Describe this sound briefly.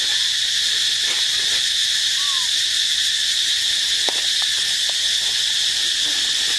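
Steady chorus of insects: a continuous high-pitched buzz that never changes, with faint short chirps scattered beneath it.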